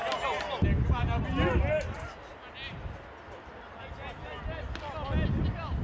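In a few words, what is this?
voices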